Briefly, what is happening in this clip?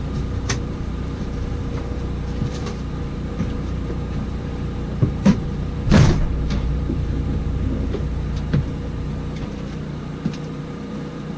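A steady mechanical hum under scattered knocks and clunks.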